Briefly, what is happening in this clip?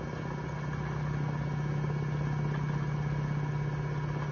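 Two electric spinning wheels running together: the Electric Eel Wheel 6 with an LWS level-winding flyer at about 1000 rpm, and an EEW Nano at full speed. Their motors and spinning flyers make a steady low hum with a thin higher whine, swelling and easing slightly in loudness.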